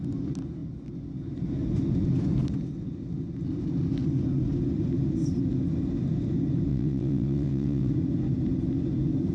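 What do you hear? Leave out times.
Airliner cabin noise in flight: the steady, loud, low rumble of a Boeing 737's jet engines and the airflow past the fuselage, heard from a window seat.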